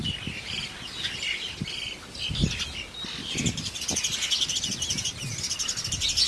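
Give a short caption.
Forest birds chirping throughout in many short calls.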